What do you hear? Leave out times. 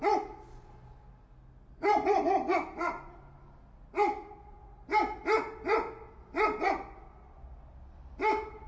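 A dog barking repeatedly, in runs of one to four quick barks with short pauses between them.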